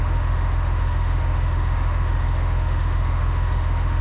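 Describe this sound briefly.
Massey Ferguson tractor's diesel engine idling steadily.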